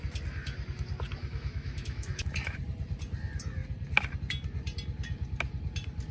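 A steady low chugging throb of an engine running in the background, several beats a second. Over it come a few light clicks and taps as batter is spooned over a cauliflower head in a steel plate, the sharpest about four seconds in.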